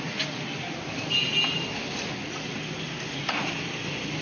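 Cleaver chopping fish on a wooden log block, a few sharp knocks, over a steady din of street noise.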